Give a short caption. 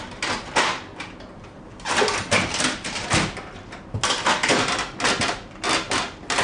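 Plastic and metal parts of an HP LaserJet P3005 laser printer clicking, knocking and rattling as they are handled and fitted into the opened chassis.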